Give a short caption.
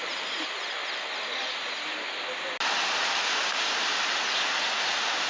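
Outdoor ambience: a steady hiss with faint high chirping.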